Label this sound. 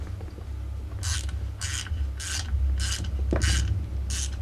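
ratchet wrench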